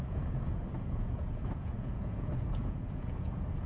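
Truck driving at road speed, heard from the cab: a steady low rumble of engine and road noise.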